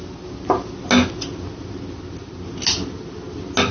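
Scissors snipping through acrylic yarn: a few short, sharp snips spread across the seconds, with quiet handling between them.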